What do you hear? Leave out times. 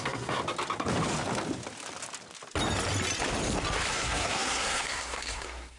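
Toy dump truck and its load of small limestone chunks tumbling down a concrete slope into water: a dense crashing clatter full of sharp clicks and cracks. It comes in three stretches, each starting abruptly, the last ending with a sudden cut.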